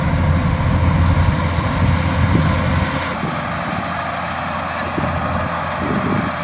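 Kubota DC-105X combine harvester's diesel engine running steadily while the machine cuts rice, a low hum under a dense mechanical clatter and hiss. The low hum drops away and the sound gets quieter about three seconds in.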